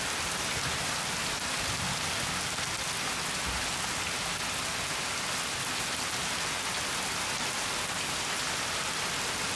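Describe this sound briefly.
Steady rain falling on roofs and surfaces outside an open window, with a few sharper single drops tapping close by. No thunder is heard.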